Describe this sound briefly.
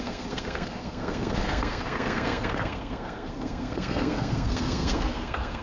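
Mountain bike riding fast down a dirt trail: wind rushing over the action camera's microphone, with frequent small knocks and clatters from the tyres and bike over the ground.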